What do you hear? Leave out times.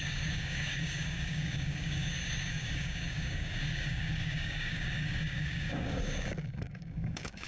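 Weight-shift microlight trike's engine and pusher propeller running steadily at flying power, with wind rushing over the microphone.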